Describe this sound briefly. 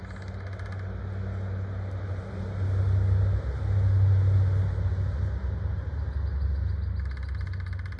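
A car passes on a road.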